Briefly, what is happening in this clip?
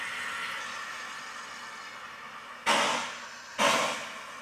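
Exhaust chuffs of a small Corpet-Louvet 0-4-0 steam locomotive moving off slowly.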